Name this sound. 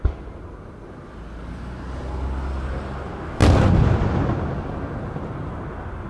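fireworks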